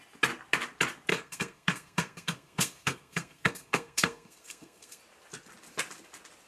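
A quick run of about fifteen sharp knocks, roughly four a second, lasting about four seconds, then one more knock near the end.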